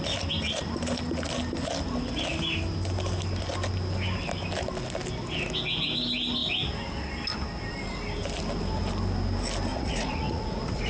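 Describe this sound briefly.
A metal spoon scrapes and clicks against the inside of a halved pumpkin as its seeds and stringy pulp are scooped out. Birds chirp in short calls now and then.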